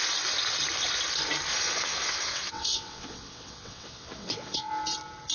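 Chopped red onions hit hot oil in an iron kadai with a sudden loud sizzle that slowly dies down. About three seconds in the sizzle drops quieter, and a metal slotted spoon stirs the onions, clinking and scraping against the pan a few times near the end.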